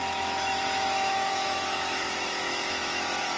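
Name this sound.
air compressor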